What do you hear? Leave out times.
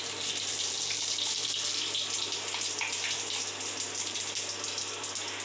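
Whole spices sizzling and crackling in a kadhai of hot oil.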